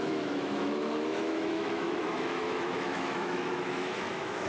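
Engines of several dirt-track racing trucks running hard at speed on the oval, overlapping in a loud, steady drone whose pitch wavers slightly as they work through the turns.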